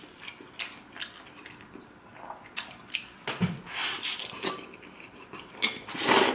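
Close-up mouth sounds of eating spaghetti: chewing and short smacks, then a longer, louder slurp of noodles drawn off a fork near the end.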